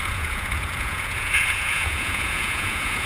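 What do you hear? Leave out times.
Wind rushing over the microphone during a descent under an open parachute canopy: a steady low rush with a few brief louder gusts.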